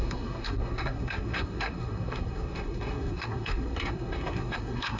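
Irregular small clicks and ticks of hands fitting a rubber fuel line and plastic inline fuel filter onto a mini bike's auxiliary fuel tank, over a steady low rumble.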